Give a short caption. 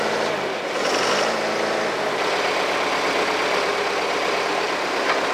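John Deere 410 backhoe's diesel engine running steadily.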